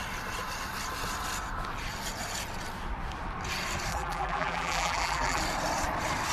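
Wind buffeting the microphone, a steady rushing noise with a heavy low rumble.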